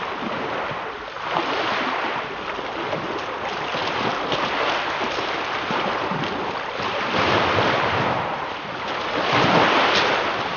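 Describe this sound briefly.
Small waves breaking and washing over a shingle beach.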